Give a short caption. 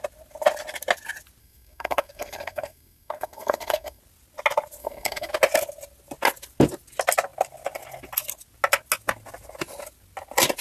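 A screwdriver backing screws out of an Apple II power supply's thin metal case, and the case being handled. The sound is a fast-forwarded run of quick clicks, short scrapes and small metallic clinks.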